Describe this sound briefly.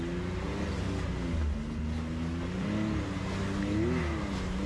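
Can-Am Maverick X3's turbocharged three-cylinder engine heard from the driver's seat, its speed rising and falling continually as the side-by-side is driven slowly along a muddy trail. A steady high whine runs along with it.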